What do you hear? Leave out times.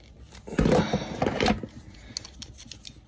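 Wago 221 lever connector being pried apart with pliers: scattered small plastic clicks and cracks.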